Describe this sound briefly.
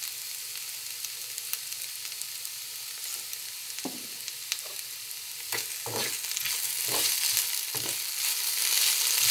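Julienned potato strips frying in hot oil in a frying pan.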